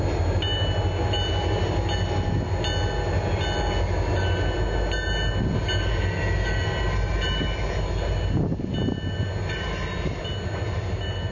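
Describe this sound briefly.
HO-scale BC Rail CRS20 model diesel locomotives running past with a train of cars: a steady low diesel rumble.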